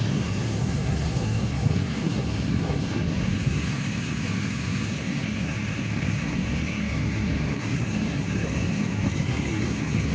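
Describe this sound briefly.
Motorcycle engine of a Philippine tricycle (motorcycle with sidecar) running steadily under way on the road.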